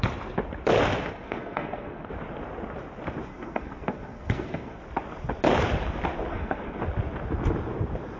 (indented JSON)
{
  "title": "New Year's fireworks, Severodvinsk, Russia - New Year's fireworks",
  "date": "2014-01-01 00:20:00",
  "description": "New Year's fireworks.",
  "latitude": "64.54",
  "longitude": "39.78",
  "altitude": "7",
  "timezone": "Europe/Moscow"
}